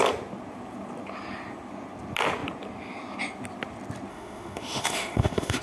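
Camera handling noise: a few low knocks and bumps near the end as the camera is picked up and covered, after two short, sharp rustles earlier on.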